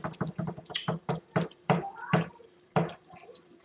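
Thick sloppy joe sauce simmering in a pan, its bubbles plopping and popping irregularly several times a second.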